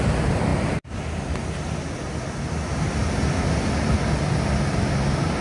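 Ocean surf with wind buffeting the microphone, a steady rushing noise that drops out for an instant about half a second in.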